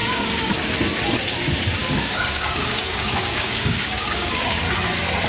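Chicken pieces frying in a pan of hot oil: a steady sizzle of the bubbling oil.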